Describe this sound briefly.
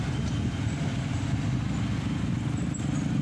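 Street traffic passing close by: a light cargo truck's diesel engine and tyres go by among cars and motorbikes, a steady rumble.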